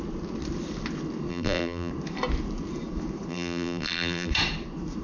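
A few short knocks and clinks from a glass pickle jar being handled and set down on a wooden cutting board: one light knock, a faint one, then two louder clinks about half a second apart near the end.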